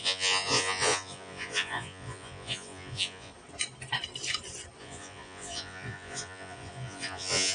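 A person chewing a mouthful of noodles close to the microphone, with irregular wet mouth smacks and clicks. Their loudest stretch is in the first second or so.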